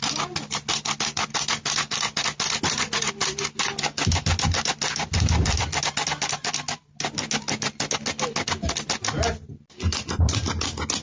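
Hand-operated metal flour sifter clicking rapidly, several clicks a second, as flour is sifted into a bowl of batter, with two brief pauses partway through.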